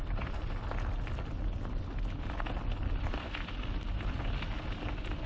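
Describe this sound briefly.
Mountain bike riding over a stony trail: tyres crackling and crunching on the surface, with small rattles from the bike and wind rumbling on the camera's microphone.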